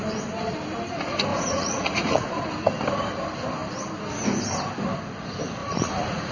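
Birds chirping in the background, a few short high chirps scattered through, over a faint murmur of distant voices.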